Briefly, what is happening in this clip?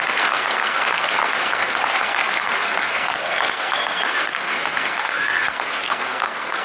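Audience applauding, with a few cheers and shouts over the clapping.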